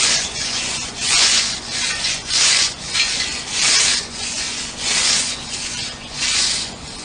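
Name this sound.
scythe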